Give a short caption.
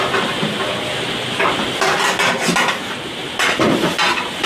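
Light metallic clicks and clinks, about a dozen scattered irregularly, as the tabs of a sheet-steel IKEA Helmer drawer are handled and bent into place by hand, over a steady hiss.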